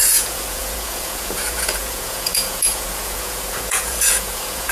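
A small metal spoon scraping through hot milk in a stainless steel pot and lifting out cloves: a few light clinks, the sharpest about two and a half, almost three, and four seconds in.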